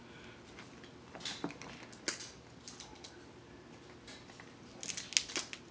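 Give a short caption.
King crab legs being snapped and cracked apart by hand.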